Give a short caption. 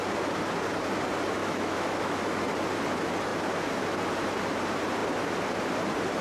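Steady rush of water from a mountain stream at a check dam, with a low hum underneath that drops out and comes back a few times.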